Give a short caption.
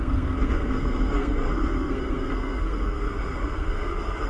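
A low, steady rumbling drone from the trailer's soundtrack.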